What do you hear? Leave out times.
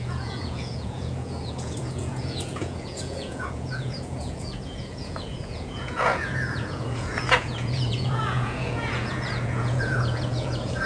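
Birds chirping and calling over a steady low hum.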